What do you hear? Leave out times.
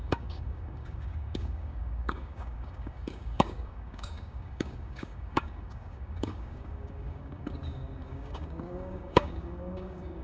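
Tennis rally.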